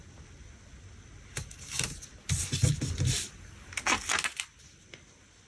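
Paper rustling with light clicks and taps as a sticker and a disc-bound planner page are handled and pressed down. It starts about one and a half seconds in and lasts about three seconds, with the sharpest clicks near the end.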